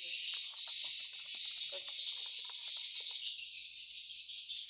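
Swiftlets twittering, a dense, high, continuous chatter with no break.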